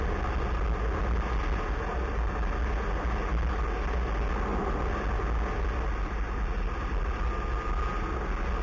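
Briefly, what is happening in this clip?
Snowmobile running steadily at trail-riding speed, loud and close, with a heavy wind rumble on the microphone.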